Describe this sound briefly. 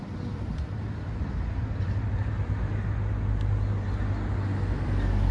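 Road traffic at an intersection, with a pickup truck driving past close by.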